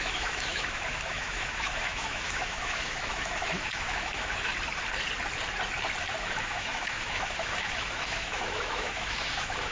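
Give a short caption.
Small forest stream trickling steadily.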